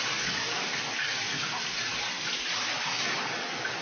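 Kitchen faucet running steadily into a sink while dishes are washed under the stream.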